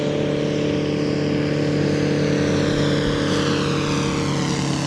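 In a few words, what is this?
airplane engine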